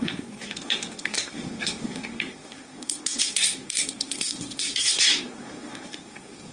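A walnut shell half cracking under the squeeze of a pipe wrench's jaws: scattered small clicks, then a cluster of sharp cracks and snaps about halfway through as the shell gives way.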